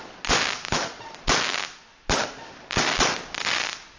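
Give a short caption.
A 16-shot firework cake ('Desert At Night', Fireworks Specials) firing.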